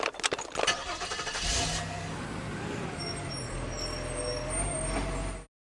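A quick run of clicks and knocks, then a heavy machine engine running steadily with a low rumble, the engine sound given to a toy excavator. It cuts off suddenly near the end and is followed by a short burst of scraping rustle.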